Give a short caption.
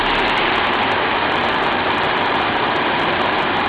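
Camshaft induction hardening machine running: a loud, steady, even machine noise with a faint steady tone through it.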